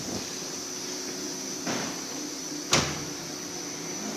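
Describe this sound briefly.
Extrusion blow moulding machine running.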